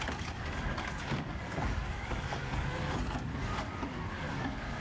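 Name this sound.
garbage truck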